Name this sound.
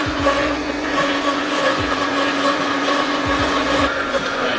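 blender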